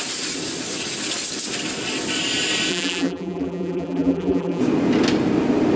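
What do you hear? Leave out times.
A metal lathe running steadily while a small twist drill in the tailstock chuck drills a hole through hex bar stock spinning in the chuck.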